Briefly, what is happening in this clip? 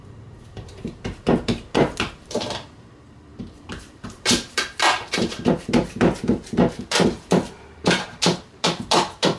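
Hands patting and pressing a raw ground-beef meatloaf mixture into a roasting pan.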